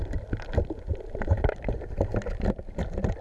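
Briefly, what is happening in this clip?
Sea water gurgling and sloshing close to the microphone.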